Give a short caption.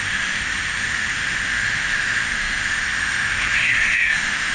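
A refrigeration condensing unit running steadily: a Copeland semi-hermetic compressor and its condenser fans, a constant hum and hiss.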